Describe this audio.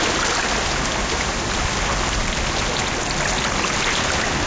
1. waves, close recording, beach, portugal
A very close recording of waves coming to the beach. I did it to get more details on the small differenc sounds waves are producing.